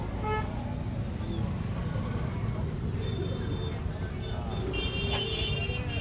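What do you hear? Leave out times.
Busy street ambience of traffic and crowd voices, with vehicle horns honking several times.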